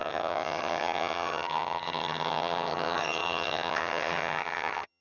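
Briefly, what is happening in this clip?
Live game sound of a basketball game in a school gym: a ball bouncing on the court under voices and crowd noise from the hall.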